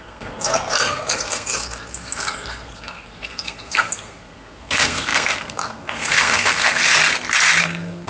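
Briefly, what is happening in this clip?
Cloth rubbed over a carved wooden table frame by a gloved hand, wiping on a wet finish.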